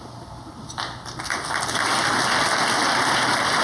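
Audience applause: after a near-silent second, scattered claps start and quickly build into steady clapping.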